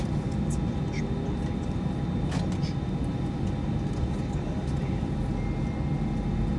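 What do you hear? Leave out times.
Cabin noise inside an Airbus A320 during pushback.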